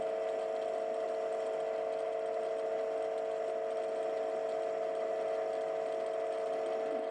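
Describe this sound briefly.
TV16 metal lathe running steadily, its spindle and gearing giving a constant whine, while turning a duralumin blank.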